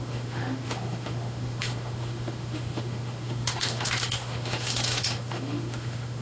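Fingers tearing at a roast chicken on crinkling aluminium foil: scattered crackles and sharp clicks, densest in a cluster a little past the middle, over a steady low hum.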